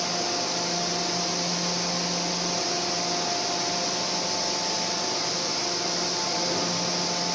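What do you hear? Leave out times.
Steady drone and hiss of hydraulic forging-hammer machinery.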